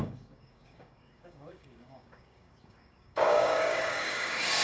體驗廚房, 埔里鎮桃米里 - Saw Bamboo
Saw Bamboo
Zoom H2n MS+XY
Nantou County, Puli Township, 桃米巷71號, 18 May 2016, 10:01